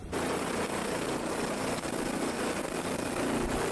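Leonardo twin-turbine helicopter hovering low: steady rotor and engine noise with a steady high whine. It starts abruptly about a third of a second in.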